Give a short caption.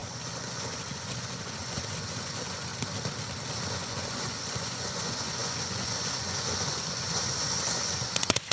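Black Cat 'Big Cat' ground fountain firework spraying sparks with a steady hiss.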